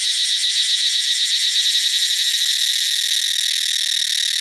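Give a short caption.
Cicadas singing.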